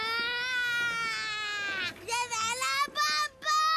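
A young boy screaming in a tantrum: one long high shriek held for about two seconds, then a run of shorter, broken yells.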